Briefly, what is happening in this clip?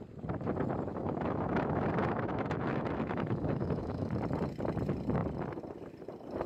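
Motorbikes and a car crossing the steel-plated deck of a suspension bridge, their engines and tyres on the steel plates making a continuous rumble with a crackly edge. Wind buffets the microphone.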